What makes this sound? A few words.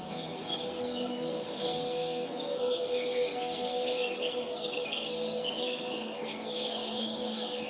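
birds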